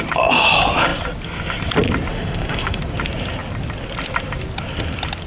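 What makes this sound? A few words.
fishing reel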